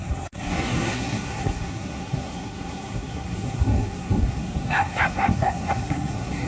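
Surf washing up a sandy beach with wind on the microphone; about four and a half seconds in, a dog gives a quick run of about six barks.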